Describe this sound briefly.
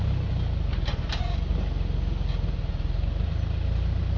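John Deere tractor's diesel engine running under load as it pulls a trolley full of sand, its pitch shifting now and then.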